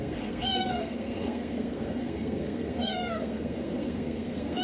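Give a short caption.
Kitten meowing.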